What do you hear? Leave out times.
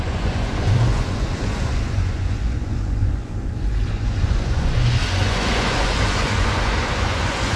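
Wind buffeting the microphone with low rumbles, over the steady hiss of small waves washing onto a sandy beach.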